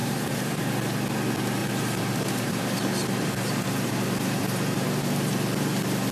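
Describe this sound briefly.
A steady low engine hum, like a vehicle idling.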